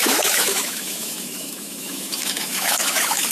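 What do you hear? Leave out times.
Tall grass and reed stems rustling and brushing against a person pushing through them on foot.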